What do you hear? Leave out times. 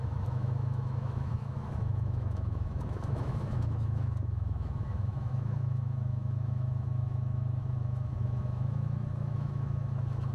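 Polaris RZR side-by-side's engine running steadily while driving off-road, its pitch dipping and rising a little with the throttle.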